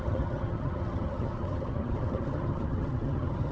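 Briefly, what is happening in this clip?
RandstadRail light-rail tram running between stops: a steady rumble of wheels on the rails.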